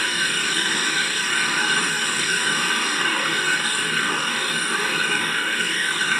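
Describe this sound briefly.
Handheld gas torch on a disposable cylinder burning with a steady hiss while brazing a joint on refrigerator copper tubing.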